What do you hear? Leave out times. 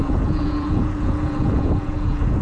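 Wind buffeting the microphone and tyre and road noise from a moving e-bike.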